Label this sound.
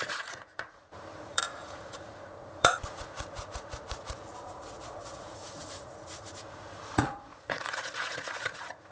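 whisk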